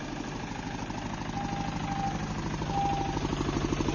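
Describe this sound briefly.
Street traffic.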